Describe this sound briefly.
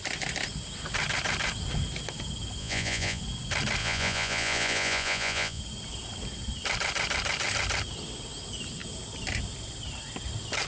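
Camera shutters firing in rapid bursts. A few single clicks come first.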